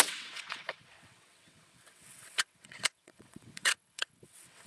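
A single rifle shot from a 7.62x39mm Zastava M85 bolt-action rifle, with a short echoing tail; the salvaged primer has fired the cartridge. A few seconds later come four sharp metallic clicks of the bolt being worked.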